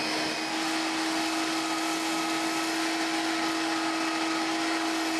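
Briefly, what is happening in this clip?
Vax Air Cordless upright vacuum cleaner running on its battery, its motor humming steadily as it picks up scattered grains and dust from a tiled floor.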